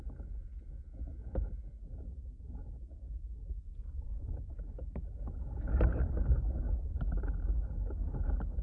Šlavantai, Lithuania - A pile of cut branches rustling
Dual contact microphone recording of a pile of cut branches, softly brushing against each other. When the wind intensifies, branches rustle louder.
Lazdijų rajono savivaldybė, Alytaus apskritis, Lietuva, 7 June 2020